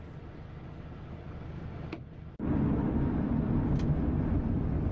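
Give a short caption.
Steady engine and tyre rumble of a minibus driving on a highway, heard from inside the cabin.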